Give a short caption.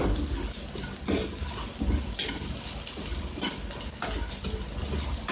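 Cut green beans sizzling in hot sesame oil in a coated frying pan, stirred with a wooden spatula that scrapes and taps the pan.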